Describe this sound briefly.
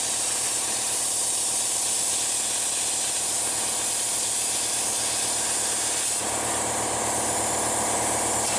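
Handheld plasma cutter cutting 14-gauge sheet steel: a steady, loud hissing rush of the cutting arc and its air flow.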